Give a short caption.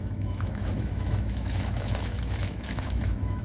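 Paper wrapper of a McDonald's breakfast sandwich rustling and crinkling as it is unwrapped by hand, over a steady low background hum.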